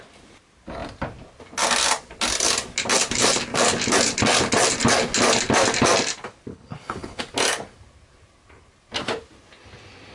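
Hand screwdriver driving a screw through a shower-head hanger into an RV shower wall: a run of quick rasping creaks, roughly three to four with each second of twisting, then a couple of single scrapes as it is finished off.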